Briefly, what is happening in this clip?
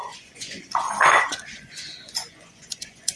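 Light metallic clinks and rattles of a roller cam chain and camshaft sprocket being handled as the chain is fitted over the sprocket on a Suzuki Satria FU cylinder head, in short irregular bursts.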